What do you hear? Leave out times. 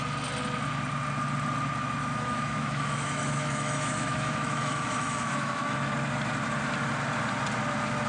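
New Holland T7.270 tractor's six-cylinder diesel engine running steadily under load while pulling a reversible plough through the soil, growing louder as it comes closer.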